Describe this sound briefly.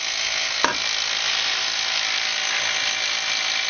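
A steady hissing noise throughout.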